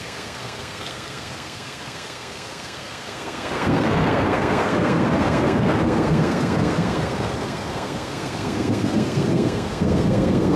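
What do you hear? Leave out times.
Steady rain falling.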